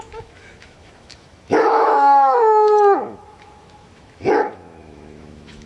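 A trapped coyote calls at an approaching person: one long, loud call about one and a half seconds in that drops in pitch in steps over about a second and a half, then a single short bark a little over a second later.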